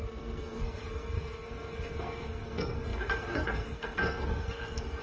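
Steady hum of the running seeding rig, a tractor and Bourgault air cart, under a low wind rumble on the microphone. A few sharp metallic clanks and taps come from about two seconds in as the cart's hardware is handled.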